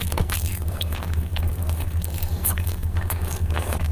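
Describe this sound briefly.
Close-miked eating: a person biting and chewing pieces of curried fried chicken leg, with many quick, irregular mouth clicks and wet chewing noises over a steady low hum.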